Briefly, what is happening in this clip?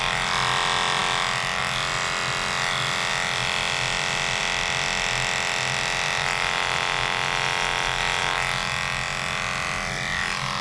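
Cordless pet grooming clippers with a #30 blade running steadily, trimming the fur between a dog's paw pads: an even motor hum with a high whine. The whine shifts slightly as the blade moves through the fur.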